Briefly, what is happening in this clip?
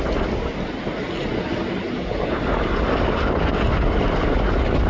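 Gusty wind buffeting the microphone, under the rumble of a Boeing 777 jet airliner on final approach.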